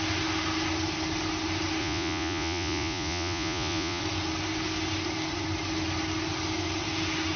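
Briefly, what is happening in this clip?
Vegetables stir-frying in a wok on a lit gas burner, under a steady hum and hiss.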